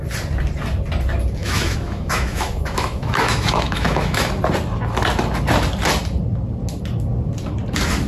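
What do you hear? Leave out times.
Handling noises from a cardboard box of handlebar tape being opened.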